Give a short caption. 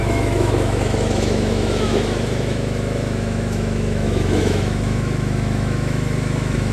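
2006 Craftsman YS4500 lawn tractor's engine running steadily as it drives across the yard pushing its front snow plow blade.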